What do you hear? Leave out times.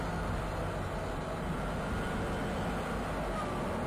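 Airsoft tank's engine running steadily as the vehicle drives over a dirt track, heard from on board, with loud, even rumble and road noise.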